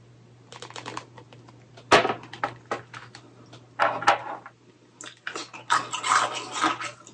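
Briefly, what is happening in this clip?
Popsicles of packed shaved ice on clear ice sticks being handled, with sharp clinks of ice on ice.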